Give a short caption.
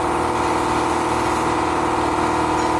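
29-gallon electric air compressor running steadily.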